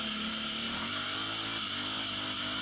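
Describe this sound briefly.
ATV engine heard from the rider's seat, revving up and down as it is ridden, its pitch rising and falling with the throttle.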